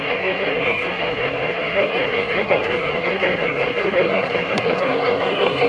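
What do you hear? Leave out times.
Model steam locomotive and its train of double-stack container cars rolling along the track.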